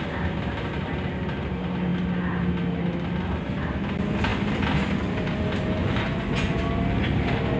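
Cabin noise inside a Scania articulated bus under way: a steady rumble of engine and road with a few held tones that drift up and down. From about halfway through, sharp clicks and knocks from the cabin fittings join in.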